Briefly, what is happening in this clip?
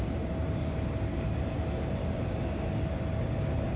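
Airbus A350-1000's Rolls-Royce Trent XWB jet engines during a low flypast: a loud, steady jet rumble with a constant whine running through it.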